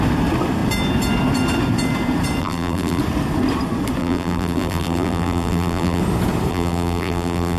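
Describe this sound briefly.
SEPTA Kawasaki light rail vehicle rolling past on street track: a steady rumble of wheels on rail and running gear.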